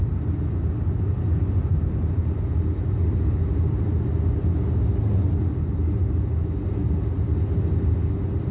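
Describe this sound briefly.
2010 Toyota Yaris with a DIY cold air intake, heard from inside the cabin at a steady cruise: a low, even engine and intake drone mixed with tyre and road rumble.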